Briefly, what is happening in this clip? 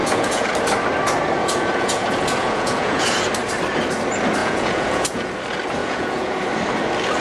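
EMD GP10 diesel-electric locomotives passing close at low speed.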